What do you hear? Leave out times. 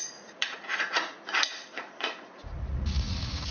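Metalworking workshop sounds in short cuts one after another: a run of sharp taps and knocks, a dull thump, stretches of hiss, and a steady hum from a running tool.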